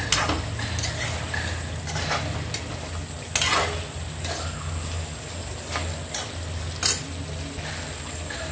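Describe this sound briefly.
Steel spoon scraping and clinking irregularly against an aluminium kadai as chicken pieces in gravy are stirred, over a steady low hum.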